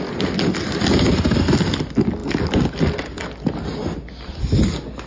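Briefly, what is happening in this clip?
Clear plastic wrap crinkling as it is cut with scissors and pulled on a large cardboard box.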